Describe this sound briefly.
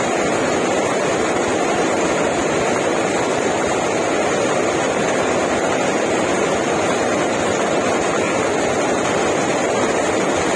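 Steady rain falling, an even hiss without breaks that builds slightly in loudness over the stretch.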